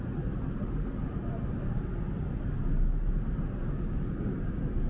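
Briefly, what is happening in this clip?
Steady low rumble of a Seoul Metro Line 2 subway train, heard from inside the car.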